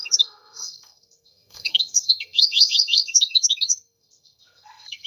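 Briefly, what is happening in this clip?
European goldfinch singing.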